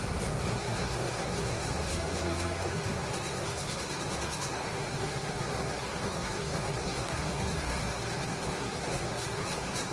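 Fiberglass scratch pen scrubbing corroded solder pads on a circuit board: a fast, dry scratching in quick strokes, heard over a steady fan hum. The scratching stops about four and a half seconds in and starts again near the end. It is cleaning off surface corrosion back to bare copper so that solder will take.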